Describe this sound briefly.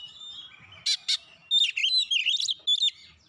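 Male oriental magpie-robin singing.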